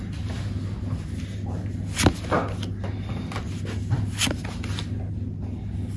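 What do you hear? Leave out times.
Pokémon trading cards being handled and slid one by one from the back of a stack to the front: a few brief soft swishes and flicks, spread out, over a faint low hum.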